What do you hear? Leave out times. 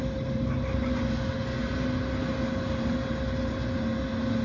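Freight train of tank cars rolling steadily past a grade crossing: continuous rumble of the wheels on the rails, with a steady tone held underneath.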